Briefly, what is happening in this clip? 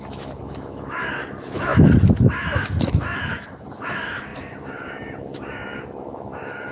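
Carrion crow cawing over and over, about a dozen caws in a row, the first few louder and the rest fainter.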